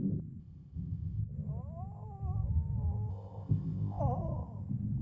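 A man's long cries of pain, wavering in pitch, two drawn-out cries in the second half, over a steady low rumble in the film's soundtrack.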